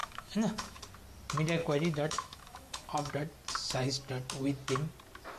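Typing on a computer keyboard: irregular runs of quick keystrokes.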